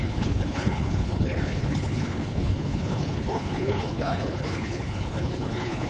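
Steady low outdoor rumble, with faint voices of people talking in the distance about midway through.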